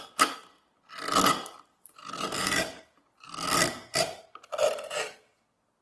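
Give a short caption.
A narrow 3 mm carving gouge cutting walnut by hand: about twenty separate scraping strokes, each one a gouge pushed along the grain.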